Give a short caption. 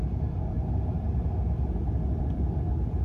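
Airliner cabin noise on approach: a steady, unbroken rumble of engines and airflow, heaviest in the low range.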